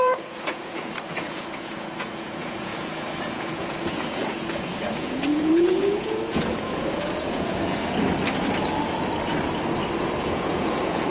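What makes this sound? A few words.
subway train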